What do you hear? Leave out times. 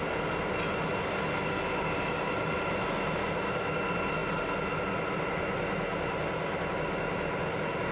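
Pacific National 81 class and BL class diesel-electric locomotives, both with EMD two-stroke engines, running at low power as they move slowly along the track. A steady engine rumble sits under continuous high-pitched whines.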